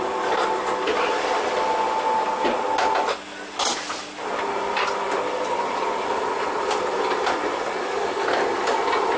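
O gauge model locomotive's electric motor whirring steadily as it pushes wagons slowly along the track, with scattered clicks of wheels over rail joints and points. About three seconds in, the motor cuts out for about a second between two sharp clicks, then starts again.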